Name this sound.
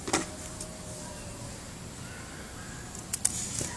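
scissors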